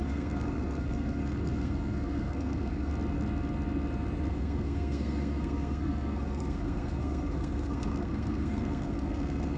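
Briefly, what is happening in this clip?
Airbus A319 cabin noise in flight after takeoff: a steady engine drone and air rush, a deep rumble with several steady whining tones over it.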